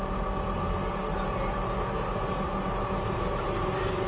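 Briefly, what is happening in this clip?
Steady mechanical hum of several even tones.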